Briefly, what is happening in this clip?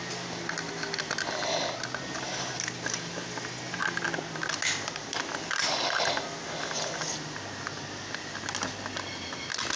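Lego bricks being handled and pressed onto a build: irregular plastic clicks and snaps throughout, a few of them louder, as the bricks are fitted into place.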